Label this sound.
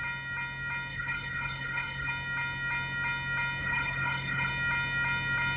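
crossing bell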